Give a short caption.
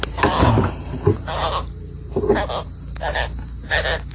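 Insects chirring steadily at a high pitch.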